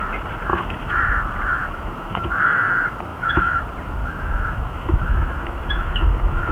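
Eurasian hobby falcon chicks in the nest giving a run of short, harsh calls in irregular groups, over a low rumble that grows louder near the end.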